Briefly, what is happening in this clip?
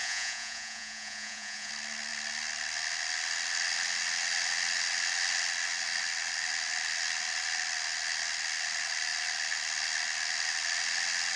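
Case CVX 1195 tractor's diesel engine running as the tractor drives along a road.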